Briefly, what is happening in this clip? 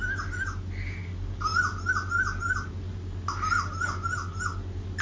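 Cuckoo singing.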